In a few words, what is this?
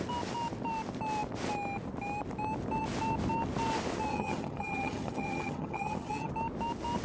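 variometer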